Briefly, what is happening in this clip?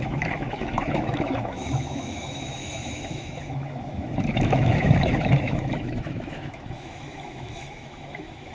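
A scuba diver breathing through a regulator underwater.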